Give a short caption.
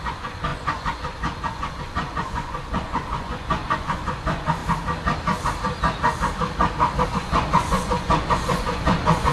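An 0-4-0 saddle-tank steam locomotive working a train towards the listener.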